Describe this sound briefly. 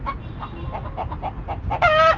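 Chickens clucking.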